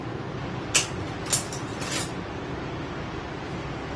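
Three short, light clicks of painting tools handled on a worktable, about a second in and roughly half a second apart, over quiet room tone.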